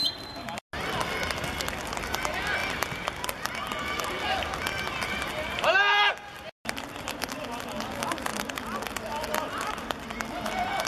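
Players on a football pitch shouting and calling to one another over background chatter, with one loud yell about five and a half seconds in. The sound drops out abruptly twice, at edit cuts.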